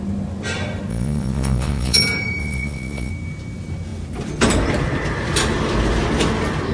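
A 1971 lift arriving at a floor: its steady hum stops, then a sharp clunk with a high ding comes about two seconds in. About halfway through, the car's sliding doors run open.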